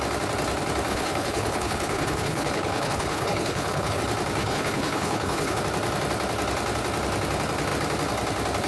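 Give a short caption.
CNY E900 portable computerized embroidery machine stitching: a rapid, steady needle clatter as the hoop carriage moves the fabric, on a test run after its mainboard was replaced.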